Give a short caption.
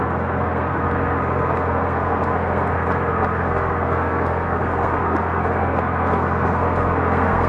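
Steady road noise of a car driving through a road tunnel.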